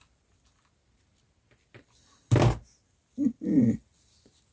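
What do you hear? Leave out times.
A dog barking.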